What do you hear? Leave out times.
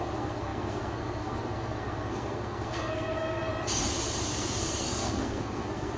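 JR Shikoku 1000 series diesel railcar heard from on board, its engine running low and steady.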